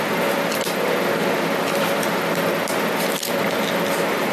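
A DJI Osmo Action 3 camera being forced out of its stock plastic frame by hand: a few short sharp plastic clicks over a steady hiss.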